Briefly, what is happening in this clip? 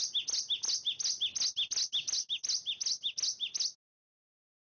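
Cinereous tit (gelatik batu) singing loudly.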